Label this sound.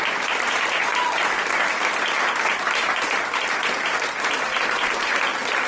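audience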